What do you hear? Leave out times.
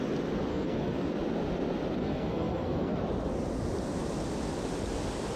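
Steady rush of creek water pouring over a small falls, with wind buffeting the microphone.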